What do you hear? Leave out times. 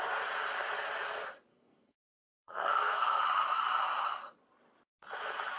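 A man breathing deeply and audibly through a wide-open mouth as a postural breathing exercise for stammering.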